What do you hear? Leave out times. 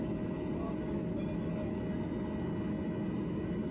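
Jet airliner cabin noise: the underwing jet engines running with a steady loud drone and low rumble, and a few steady whining tones, as the plane rolls along the runway.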